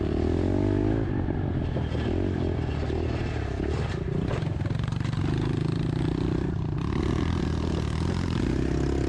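Pit bike engine running while ridden along a dirt trail, the revs rising and falling with the throttle, plus a few knocks from the bike over the bumps.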